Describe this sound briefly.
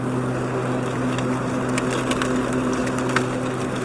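Powersmart 80-volt cordless 26-inch twin-blade self-propelled lawn mower running at a steady pitch while mulching grass and leaves, with a few light ticks from debris.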